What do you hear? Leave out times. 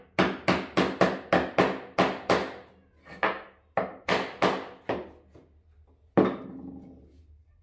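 Wooden mallet tapping a plywood upright down into its slot in a plywood base: a quick run of sharp, ringing wooden knocks, a few more single knocks later on.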